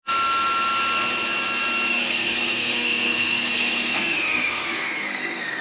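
Table saw running at a steady whine after cutting into the sled's sacrificial fence, then switched off about four seconds in, its pitch falling as the blade spins down. A brief dropout in the sound comes under half a second in.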